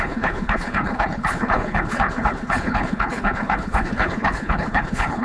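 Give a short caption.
1943 Bjørnevik 20 hp single-cylinder semi-diesel (hot-bulb) engine running steadily.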